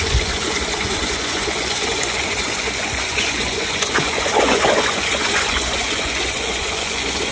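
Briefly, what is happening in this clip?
Shallow stream water trickling steadily.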